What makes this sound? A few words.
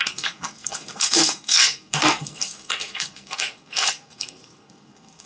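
plastic packaging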